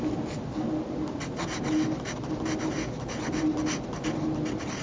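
Pencil writing by hand on a paper worksheet: a faint, irregular run of short strokes as words are written out.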